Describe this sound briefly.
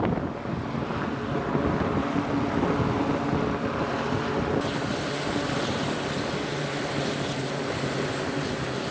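Twin turboprop engines and propellers of an E-2D Advanced Hawkeye.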